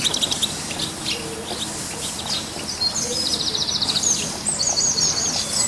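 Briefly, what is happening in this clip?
Small songbirds calling: a few short high chirps.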